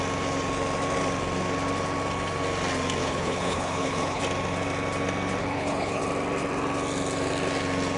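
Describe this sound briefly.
Hyundai petrol lawn mower's engine running steadily while mowing grass in mulching mode.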